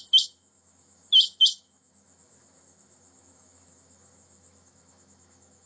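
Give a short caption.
Quail calling in short, sharp, repeated notes: a quick run of a dozen notes that grows louder.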